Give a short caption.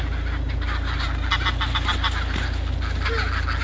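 A flock of geese honking, many short calls coming in bouts, over a steady low rumble.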